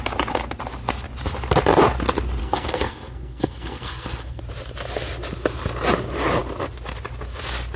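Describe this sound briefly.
Irregular rustling, rasping and small knocks of packaging being handled, with the metal zipper of a velvet cosmetic pouch being worked along its track.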